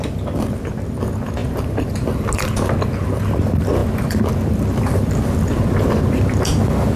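Chewing and biting of crispy deep-fried chicken gizzards, with a few sharp crunches scattered through the steady mouth noise, the loudest about two seconds in and near the end.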